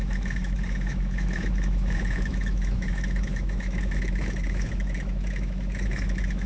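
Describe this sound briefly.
Car driving on a gravel road, heard from inside the cabin: a steady low engine and road rumble, with tyres crackling and rattling over the loose gravel.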